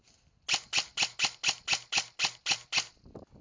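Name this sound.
airsoft gun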